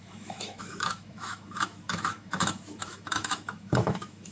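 Light, irregular clicks and taps from an inverter circuit board being handled on a plastic sheet, with one sharper knock near the end.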